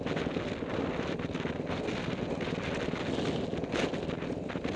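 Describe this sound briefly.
Dirt bike engine running steadily on a rough single-track trail, its firing heard as a fast rattle, with scattered knocks from the bike working over rocks.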